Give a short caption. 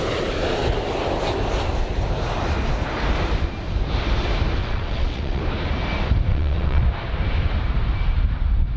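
Boeing 727 trijet's engines on landing approach: a loud, steady jet rush over low rumble.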